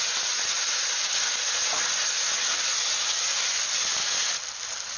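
Chopped onions with freshly added tomatoes sizzling in hot oil in a kadai: a steady hiss that drops off sharply about four and a half seconds in.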